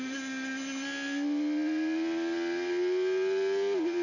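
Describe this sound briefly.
2008 Yamaha R1's inline-four engine at racing speed, picked up by a camera on the bike, its pitch climbing and falling through the corners with several quick dips.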